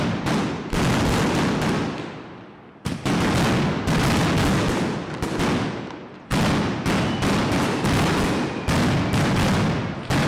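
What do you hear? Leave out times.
Mascletà: strings of masclet firecrackers detonating in a dense, continuous barrage of loud bangs, broken by a few short lulls. A few faint falling whistles sound through it.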